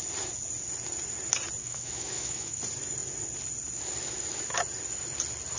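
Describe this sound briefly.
Insects trilling in one steady high pitch, with scattered short rustles of dry pine needles and leaves as someone shifts on the forest floor.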